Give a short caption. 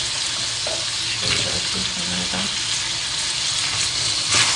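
Beef cubes, pearl onions and diced potatoes frying in a nonstick pan with a steady sizzle.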